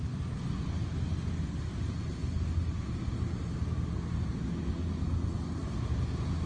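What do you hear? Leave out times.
Vintage twin-engine propeller aircraft taxiing with its piston engines running steadily at low power, growing slowly louder as it comes closer.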